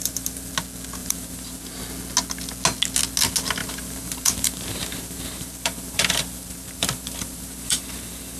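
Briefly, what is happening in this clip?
Irregular light clicks and taps of integrated-circuit chips being worked out of their sockets on Commodore VIC-20 circuit boards with a chip puller and set down on the bench.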